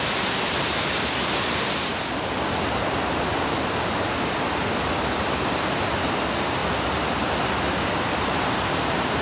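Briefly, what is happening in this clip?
Steady rushing of whitewater as the Presque Isle River pours over rock ledges and falls.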